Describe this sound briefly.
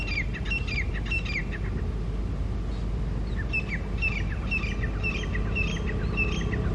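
Grey francolins (teetar) calling loudly.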